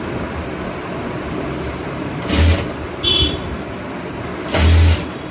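Sewing machine stitching in two short runs, about two and a half seconds apart, over a steady background hum.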